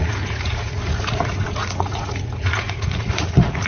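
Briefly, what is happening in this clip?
A gloved hand kneading and squeezing soft, wet glutinous rice flour dough in a stainless steel bowl: faint squelches and scattered soft clicks, over a steady low hum.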